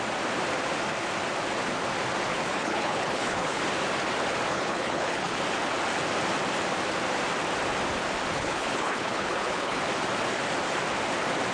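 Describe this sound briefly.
River rapids: fast water rushing over and around boulders, a steady, even rush with no breaks.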